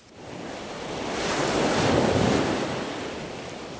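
Surf: a single ocean wave rushing in, swelling to its loudest about two seconds in and then washing out.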